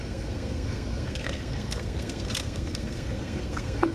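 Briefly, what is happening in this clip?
Two cats eating wet cat food from a metal dish close to the microphone.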